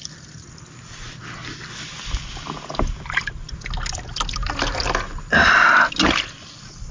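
Hand handling a fabric bag and its strap buckle on a kayak deck: soft rustles and scrapes, a short loud rush of noise about five and a half seconds in, and a sharp click just after.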